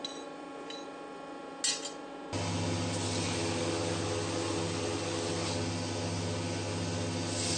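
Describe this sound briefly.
Hammer blows on a hot steel axe head on an anvil: a few heavy strikes.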